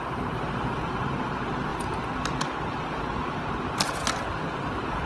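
A few short, sharp clicks of plastic LEGO Technic parts being handled, a pair of louder ones about four seconds in, over a steady background rumble and hiss.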